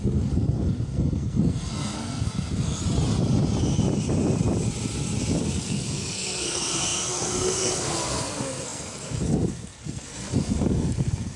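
Nissan Patrol Y60's TD42 4.2-litre straight-six diesel pulling under load as the truck climbs a steep bank. A rushing hiss builds through the middle, and the sound briefly drops away about nine and a half seconds in.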